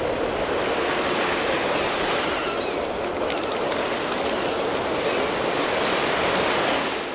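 Steady wash of sea water with wind rumble under it. It fades in at the start and fades out near the end.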